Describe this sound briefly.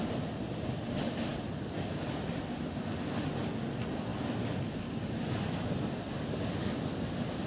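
A passenger train running over a steel truss bridge, heard from the open doorway: a loud, steady rumble and clatter of wheels on rail and girders.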